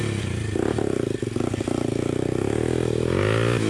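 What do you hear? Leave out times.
Dirt bike engine running at low speed, its pitch rising and falling with the throttle.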